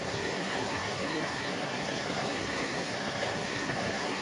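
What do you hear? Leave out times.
Flash-flood water rushing over a road and through a desert wash, a steady rush of churning muddy water.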